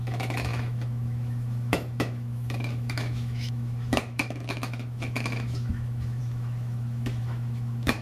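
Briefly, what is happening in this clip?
A hard plastic ring toy knocking and clattering on a wooden floor as a crawling baby bangs and pushes it about, with hands slapping the boards. There are scattered sharp knocks.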